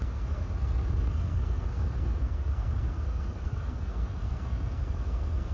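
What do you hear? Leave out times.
Steady road and engine noise heard inside a car moving at highway speed.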